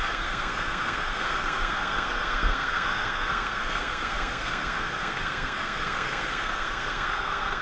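Steady rushing of whitewater churning against an inflatable raft as it surfs a river wave, with one brief low bump a little under three seconds in.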